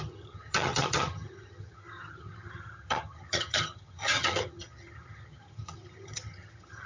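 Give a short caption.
Steel ladle clinking and scraping against the sides of a metal cooking pot as a thin prawn curry is stirred, in irregular knocks with short pauses between them.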